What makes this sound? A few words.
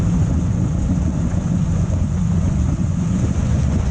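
aircraft engine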